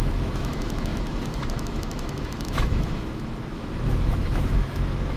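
Steady low road rumble of a car driving: tyre and engine noise. A brief knock comes about two and a half seconds in.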